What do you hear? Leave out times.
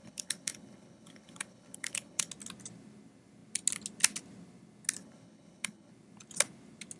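Computer keyboard typing: irregular key clicks in short clusters, over a faint steady low hum.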